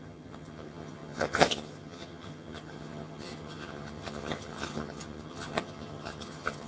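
Foil trading-card pack and cards being handled and opened: soft crinkling and rustling with a few sharp clicks, the loudest about a second in.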